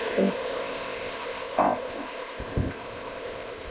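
Seared meat being stirred into browned onions frying in olive oil: a steady sizzle with two knocks against the pan, the louder just under two seconds in.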